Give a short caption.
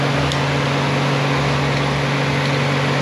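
Light metallic clinks and taps of T5 transmission parts being handled and fitted by hand.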